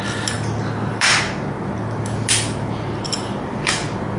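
Three sharp clicks or taps, the loudest about a second in, over a steady low hum.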